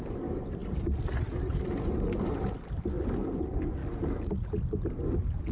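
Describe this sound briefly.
Single-blade canoe paddle strokes and water lapping at the hull, with wind on the microphone.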